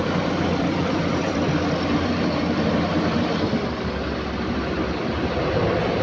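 Sany SY215 hydraulic excavator's diesel engine running loud and steady close by as the boom is lowered, its note shifting slightly about halfway through.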